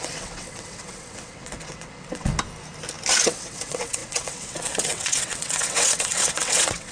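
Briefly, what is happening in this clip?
Cardboard retail box of Bowman baseball cards being torn open and its foil-wrapped packs handled: faint, irregular tearing, crinkling and rustling of cardboard and foil wrappers.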